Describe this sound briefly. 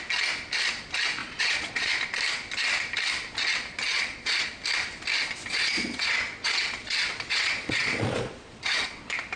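Pepper mill being twisted to grind black pepper.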